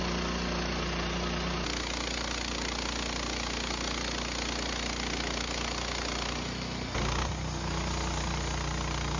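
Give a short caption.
Wood-Mizer LT15 portable band sawmill running steadily, its engine humming while the band blade saws through a sugar pine log. The sound changes abruptly a few times.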